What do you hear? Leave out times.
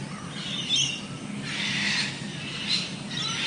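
Birds chirping: short, scattered chirps and calls at irregular intervals, a few of them louder than the rest.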